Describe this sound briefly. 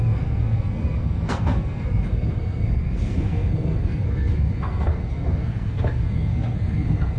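Vintage electric train running, heard from inside the driver's cab.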